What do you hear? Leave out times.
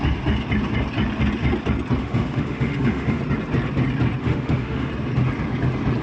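Belt-driven jaw stone crusher running.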